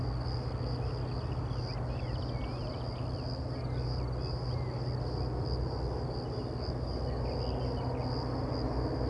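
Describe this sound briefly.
Insects chirring in a steady, fast-pulsing high trill, with a steady low hum and a broad rumble beneath and a few short bird chirps.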